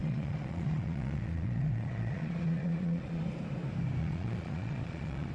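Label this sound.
vehicle engine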